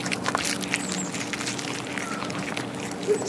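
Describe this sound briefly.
Cats chewing and crunching grilled bass and bluegill close to the microphone: a dense, irregular run of wet clicks and crunches as they bite through the fish.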